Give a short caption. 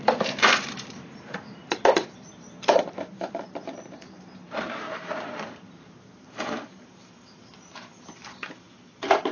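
Unger Grabber Plus reacher's plastic claw clicking and clacking as its trigger is squeezed and released, with irregular knocks and scrapes of small plastic toy bins being gripped on concrete and handled around a plastic waste basket.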